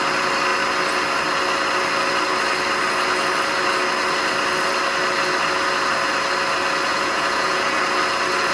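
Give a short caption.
Milling machine spindle running with a 1/8-inch high-speed steel end mill cleaning up a drilled hole in 4140 steel, a steady whine that does not change.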